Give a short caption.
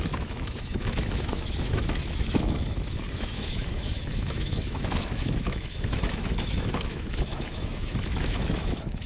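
Mountain bike descending a dirt trail: knobby tyres rolling over the ground while the bike rattles and knocks over roots and bumps, with wind buffeting the microphone.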